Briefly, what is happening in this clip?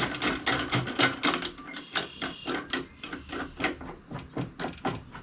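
Scattered knocks and clicks of aluminum T-track being handled against a miter saw's fence.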